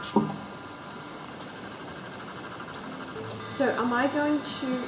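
A few faint clicks from a small paper packet being handled in a quiet room, then a voice for about two seconds starting about three and a half seconds in.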